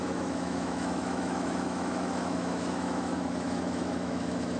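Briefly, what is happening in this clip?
Nissan A15 four-cylinder engine of a Prochem Performer 405 truck-mount carpet cleaner running steadily.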